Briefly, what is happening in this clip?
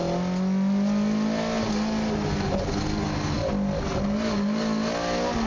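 Lada VFTS rally car's four-cylinder engine heard from inside the cabin, running hard at high revs under full racing load.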